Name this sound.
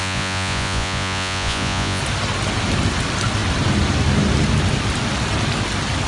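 rain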